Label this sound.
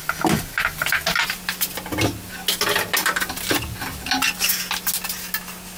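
drill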